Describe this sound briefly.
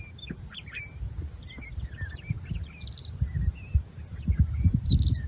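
Small birds chirping and twittering in many short, high calls, faint, over low gusty rumble from wind on the microphone.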